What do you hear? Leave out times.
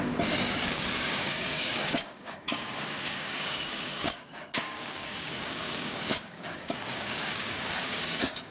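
Fiber laser cutting machine cutting sheet metal: a loud, steady hiss of assist gas and sparks from the cutting head.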